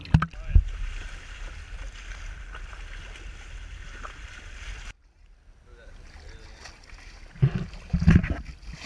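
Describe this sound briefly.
Water splashing and sloshing in several loud bursts against a boat's side as a big fish thrashes and is grabbed by hand, over steady wind and water noise on an action camera's microphone.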